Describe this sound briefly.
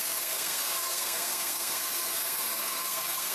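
Metalworking lathe turning a large metal disc: a steady cutting hiss over the machine's running hum, with a few held tones.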